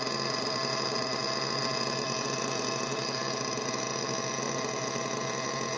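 LRP nitro engine of an RC buggy idling steadily through its tuned pipe, on its first run-in tank with a new carburettor on factory settings.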